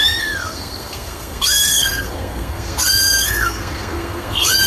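Kitten meowing four times: short, high-pitched calls that rise and then level off, about one every one and a half seconds.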